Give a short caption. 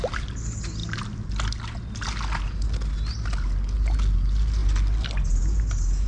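Wet moss bait being squeezed and worked by hand.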